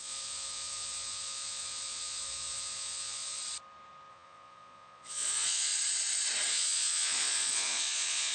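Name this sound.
plasma cutter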